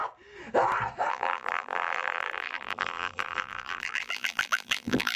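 A person laughing loudly and at length without words, the laughs coming in a fast run that rises in pitch near the end, then cut off abruptly.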